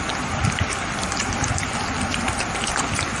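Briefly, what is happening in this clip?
A kitten licking ice cream off a stick.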